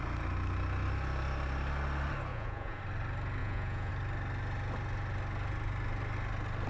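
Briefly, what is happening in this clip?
Motorcycle engine running as the bike is ridden along an unpaved road. The engine note shifts a few times, and there are a few short sharp knocks from the rough surface.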